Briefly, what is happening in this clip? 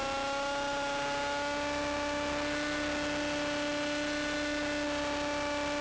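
RC helicopter's engine and rotor running at a steady high-pitched whine.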